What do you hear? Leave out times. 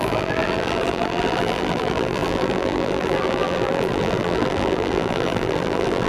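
Kawasaki R188 subway train running past on an elevated track: steady rumble and rattle of wheels on rail.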